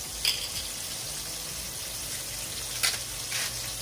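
Shrimp frying in garlic and melted butter in a nonstick pan: a steady sizzle, with a few short clicks about half a second in and again around three seconds in.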